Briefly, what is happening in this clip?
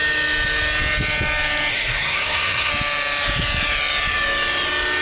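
Thunder Tiger 30-size nitro RC helicopter in flight: its two-stroke glow engine runs at a steady high whine with the rotor noise. The pitch wavers and sweeps a little as the helicopter moves about.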